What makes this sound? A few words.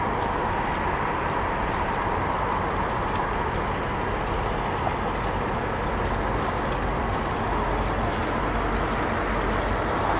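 diesel locomotive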